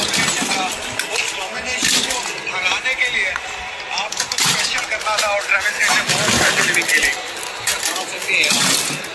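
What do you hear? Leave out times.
Hard plastic baby toys clattering and knocking against each other and a plastic storage box as they are handled and rummaged through. Four sharper knocks stand out among the lighter rattling.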